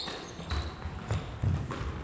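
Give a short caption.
A squash doubles rally: the ball cracking off rackets and the court walls at irregular intervals, with shoes squeaking and feet thudding on the wooden court floor.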